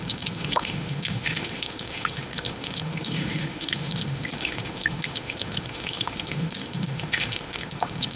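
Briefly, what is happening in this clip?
Water from a carved bamboo fountain's jet falling back into the pond as a steady run of many drips and small splashes.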